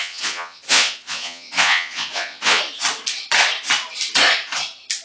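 Skipping rope slapping the floor about once a second, with lighter taps between, as a child jumps rope.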